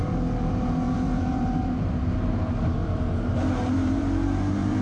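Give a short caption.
BMW E36 Spec3 race car's straight-six engine heard from inside the cabin under hard acceleration, its pitch climbing through the revs and dropping back at each of several upshifts.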